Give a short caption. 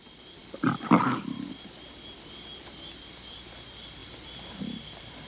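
Young lions snarling and growling in three rough bouts.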